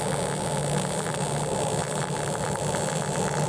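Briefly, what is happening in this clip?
MIG welding arc, .030 ER70S-6 wire in 75/25 argon-CO2 gas at about 16.5 volts and 160 wire feed speed, running a steady crackling buzz as it lays a vertical-up root pass in bevelled 3/16-inch steel plate. The even, unbroken crackle is typical of short-circuit transfer.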